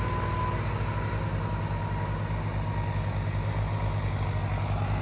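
Diesel tractor engines running steadily at high power, with a low, even throb.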